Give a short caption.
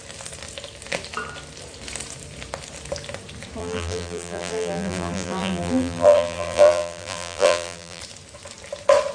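Garlic and lemongrass sizzling in a nonstick wok while a metal ladle stirs them, knocking and scraping against the pan.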